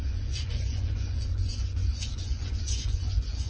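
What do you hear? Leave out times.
VG1 steel santoku blade being pushed and pulled across a Naniwa Chosera waterstone.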